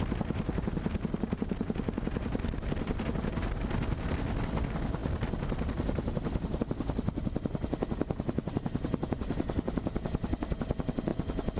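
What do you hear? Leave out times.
Bell UH-1 Huey helicopter in flight: the rapid, steady beating of its two-blade main rotor over the run of its turbine, heard from inside the open-doored cabin.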